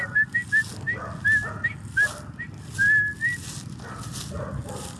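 A young dog whining and yelping in a rapid string of short, high, rising squeals, several a second, with one longer squeal about three seconds in. The squeals die away soon after, leaving scuffling in dry grass and leaves.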